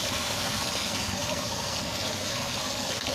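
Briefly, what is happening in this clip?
Meat chops deep-frying in hot oil in an iron wok.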